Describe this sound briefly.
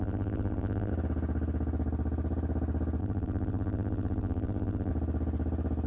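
Kawasaki Ninja 650's parallel-twin engine idling steadily while warming up from a cold start, through a full Black Widow exhaust with a carbon-fibre silencer running without its baffle.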